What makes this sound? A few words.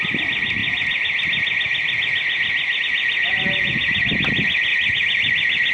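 alarm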